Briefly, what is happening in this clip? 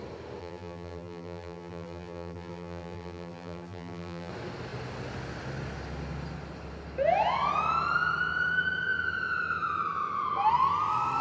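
Emergency-vehicle sirens wailing, rising and falling slowly, over steady street noise.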